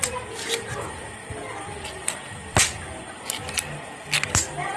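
A disposable glove being tugged and adjusted on the fingers: faint rustles and sharp snaps of the thin glove material, with two louder clicks nearly two seconds apart in the second half.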